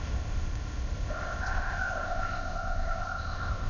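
A faint rooster crowing in the background: one drawn-out call that starts about a second in, lasts about two and a half seconds, and dips slightly in pitch at its end.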